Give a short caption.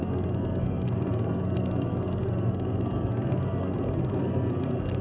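Steady drone of a car cruising at motorway speed, heard from inside the cabin: a low, even engine hum under road and tyre noise, with no change in pitch or level.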